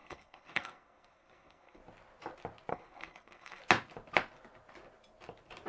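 Scissors snipping and cutting through plastic packing tape on a cardboard box: a series of irregular sharp snips and crackles, the two loudest close together about three and a half seconds in.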